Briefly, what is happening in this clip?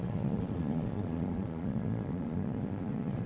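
Engine of a small harbour workboat running steadily as the boat passes close by and moves away.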